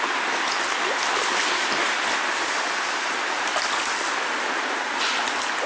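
Small stream flowing, a steady rush of rippling water with a few faint ticks.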